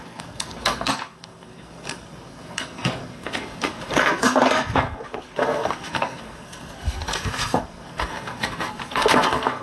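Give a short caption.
Stiff clear plastic blister packaging being handled and pulled apart: irregular crinkling and crackling, with several sharp plastic clicks and snaps.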